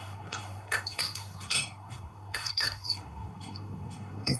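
A utensil tapping and scraping inside a ceramic mug as a mug cake is worked loose and tipped out into a bowl: a scatter of light, sharp clinks and knocks, about eight in all.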